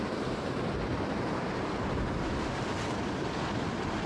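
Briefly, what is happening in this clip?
Ocean surf washing over jetty rocks, a steady rushing noise, with wind buffeting the microphone.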